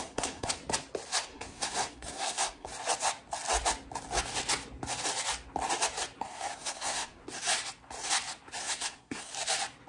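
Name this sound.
shoe brush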